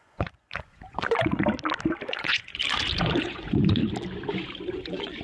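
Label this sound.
water splash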